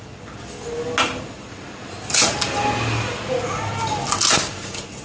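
Kitchen knife chopping through green stalks onto a wooden chopping board: a few sharp, separate chops at irregular intervals, the loudest about halfway through and near the end.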